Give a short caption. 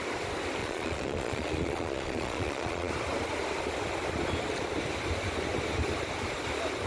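Sea surf washing in and breaking against a shore of large rocks, a steady rushing noise with no let-up.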